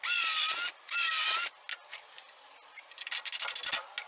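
DeWalt cordless drill with a countersink bit boring two holes into a 2x4, two short whirring bursts of about half a second each, the motor's pitch dipping as the bit bites and recovering. About three seconds in comes a quick run of clicks ending in a knock.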